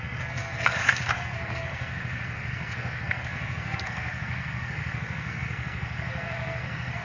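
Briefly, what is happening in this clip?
Live stinging catfish handled into a steel bowl.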